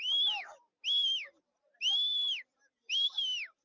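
Loud, shrill whistle blasts. A warbling blast that dips twice in pitch ends near the start, and three more follow about a second apart, each rising, holding and falling away.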